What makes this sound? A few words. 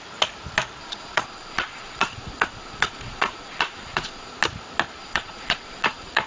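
hatchet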